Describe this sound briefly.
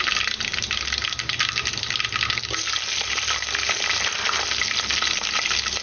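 Whole spices (cumin and mustard seeds, bay leaves, garam masala) sizzling and crackling in hot ghee and oil in a thick-bottomed pot.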